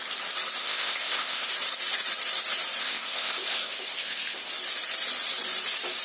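Wet onion paste sizzling and hissing steadily in hot mustard oil with browned sliced onions in a non-stick wok as it is stirred in with a wooden spoon.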